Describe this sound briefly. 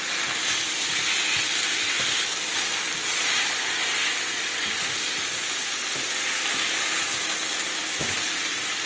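Chicken leg quarters sizzling steadily in hot oil in a frying pan as they brown.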